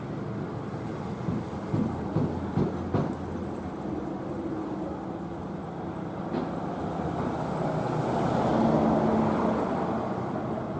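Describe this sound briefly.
Heavily loaded Mitsubishi Fuso 6x4 diesel truck climbing slowly uphill, its engine running steadily under load, with other traffic passing.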